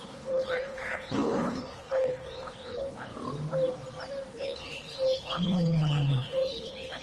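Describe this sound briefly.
Wild ambience with a big cat's low growls.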